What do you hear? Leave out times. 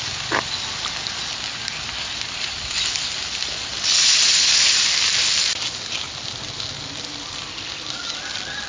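Pork sizzling and crackling on a wire grill over charcoal as it is basted.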